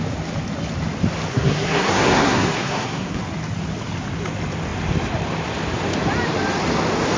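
Surf washing onto a sandy beach, swelling about one and a half seconds in and again near the end, with wind buffeting the microphone.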